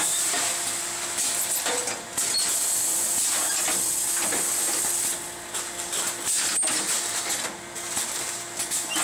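Fully automatic form-fill-seal packing machine running, with a steady high hiss and a faint hum. Sharp clicks and clacks from its pneumatically driven sealing mechanism come about every two and a half seconds, the loudest about six and a half seconds in.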